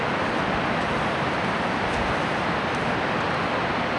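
Steady outdoor background noise: an even rushing hiss with no distinct events.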